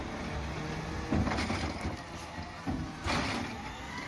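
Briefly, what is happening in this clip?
Automated side-loader garbage trucks working curbside carts. The engine revs up and down to drive the hydraulic arm.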